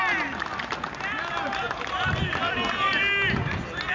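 Excited, high-pitched shouting from several people celebrating a goal, in repeated drawn-out yells.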